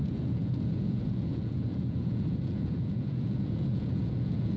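Cabin noise of a flydubai Boeing 737 climbing out after takeoff: the jet engines at climb power, heard from a window seat over the wing as a loud, steady low rumble.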